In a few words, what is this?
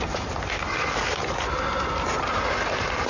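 paper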